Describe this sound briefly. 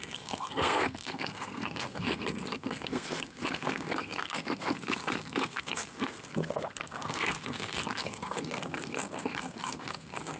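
Close-miked biting and chewing of a slice of sweet potato pizza: a steady run of crunches and mouth clicks.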